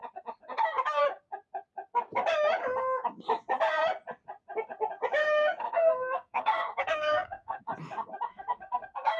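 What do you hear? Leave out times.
A flock of backyard chickens calling loudly, one call after another, hens clucking and cackling and roosters crowing.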